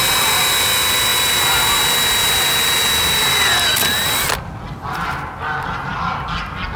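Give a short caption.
Cordless drill driving a screw into a wooden base board.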